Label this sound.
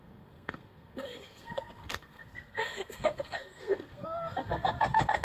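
laughter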